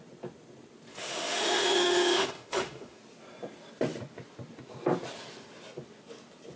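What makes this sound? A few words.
cordless drill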